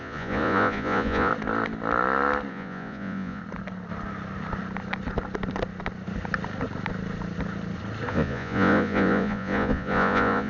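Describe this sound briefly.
Off-road dirt bike engine being ridden hard, revving up and dropping back over and over through the gears, with rattling and clattering from the bike over rough ground.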